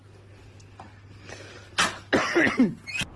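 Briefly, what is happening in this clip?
Scattered light knocks and bumps.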